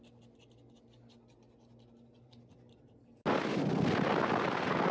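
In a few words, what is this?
noise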